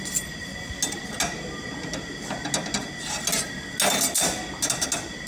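Steel transmission clutch reaction plate being pressed and rocked on a flat steel bench, giving sharp metallic clicks and taps, loudest in a quick cluster about four seconds in. The rocking is a check for cone (dish) in the plate against a 0.040-inch maximum, and this plate is judged good.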